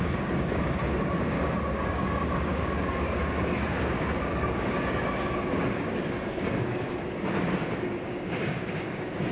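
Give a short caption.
BNSF diesel-hauled freight train approaching and passing close by.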